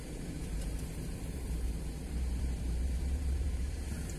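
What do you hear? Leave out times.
Car driving slowly through town traffic: a steady low rumble of engine and road noise.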